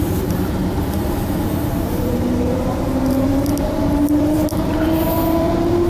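Electric multiple unit train heard from inside the carriage as it pulls away from a station: a motor whine rising slowly and steadily in pitch as the train picks up speed, over the steady rumble of the running gear.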